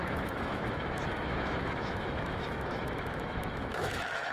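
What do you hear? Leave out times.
ParkZone T-28 electric park flyer heard from its onboard camera.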